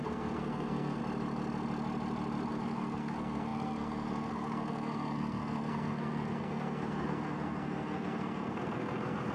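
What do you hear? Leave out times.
Dodge Ram pickup's twin-turbo Cummins diesel engine idling steadily.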